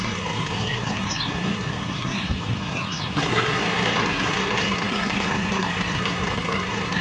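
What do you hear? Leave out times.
John Deere 3028 EN mini tractor's three-cylinder diesel engine running steadily while pulling a rear-mounted box blade through tilled soil.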